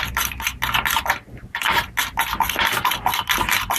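Metal spoon stirring a thick sodium bentonite slurry with raw salt mixed in, inside a small beaker: quick repeated scraping strokes against the beaker, several a second, with a brief pause partway through.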